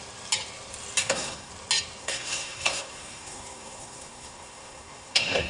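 A utensil scraping and stirring the bottom of a stainless steel pot while red wine sizzles over browned beef and onions: deglazing, lifting the browned bits off the bottom. Several scrapes come in the first three seconds and a louder one comes near the end, over a steady sizzle.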